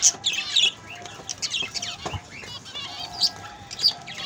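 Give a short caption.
Zebra finches chirping busily in an aviary, with bursts of wing flapping as birds take off.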